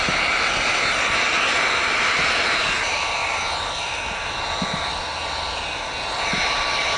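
Handheld electric heat gun running steadily, its fan blowing hot air to shrink window tint film onto a car's rear window glass.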